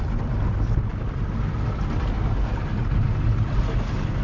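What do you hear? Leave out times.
Mercury 90 outboard motor running at a steady cruising speed, with water rushing past the hull and wind on the microphone.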